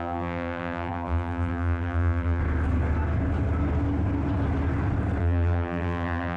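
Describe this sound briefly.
Motorboat engine running steadily underway: a low, even hum with a steady drone, and rushing noise over it.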